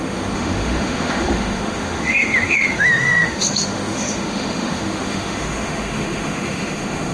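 A small bird chirps a few short notes about one and a half to three and a half seconds in, over a steady low hum of street traffic.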